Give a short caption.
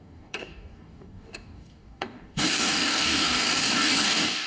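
Metal clicks and clinks of an open-end spanner working a braided oil-cooler hose fitting on the oil filter adapter.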